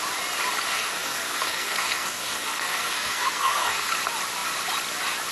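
Shallow freshwater creek flowing over sand with a steady rush. Bare feet wade through it with small splashes, the sharpest a little after four seconds in.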